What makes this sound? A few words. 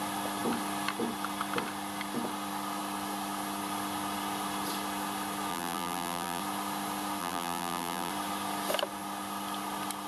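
engine cranking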